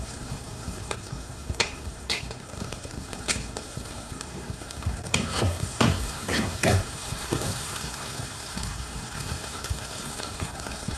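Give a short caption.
Onions, green chillies, garlic and ginger sizzling in oil in a clay pot, with a steel ladle clinking and scraping against the pot as they are stirred.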